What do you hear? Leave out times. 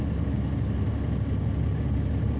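Caterpillar C13 ACERT diesel engine of a 2009 NABI 416.15 transit bus running, heard from inside the bus, as a steady low drone.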